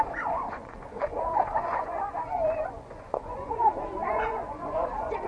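Indistinct voices of players and spectators calling and chatting around a softball field, with a single faint click about three seconds in.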